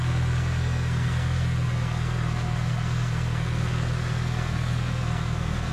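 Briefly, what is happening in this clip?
Nissan SR20DET turbocharged four-cylinder idling steadily through a large single-tip aftermarket exhaust, with no revs.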